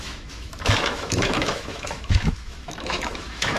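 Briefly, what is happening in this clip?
Handling noise among fishing rods standing in a rack: irregular rubbing and clattering.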